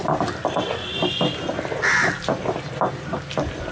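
Stone pestle knocking and grinding on a flat stone slab in a string of short, sharp taps, the loudest about three seconds in. Crows caw in the background, one call about two seconds in.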